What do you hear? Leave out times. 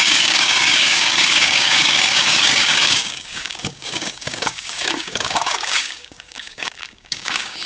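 Ice auger boring a hole through reservoir ice, a steady grinding scrape of the blades cutting ice.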